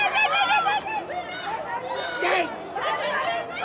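Teenagers in a street crowd laughing and calling out, several voices overlapping, with a quick run of laughs in the first second.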